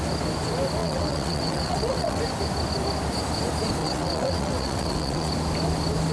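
A cricket chirping steadily in a fast, even, high-pitched pulse, with a faint low hum beneath.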